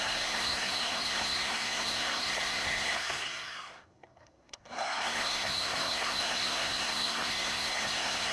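RIDGID 18V cordless compact band saw on its top speed setting, running and cutting through steel rebar with a steady motor whine. About three seconds in it winds down to a stop, and a second later spins back up and runs on.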